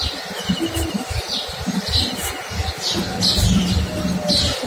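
Small birds chirping faintly in the background: a series of short, falling chirps about once a second, with two brief trills.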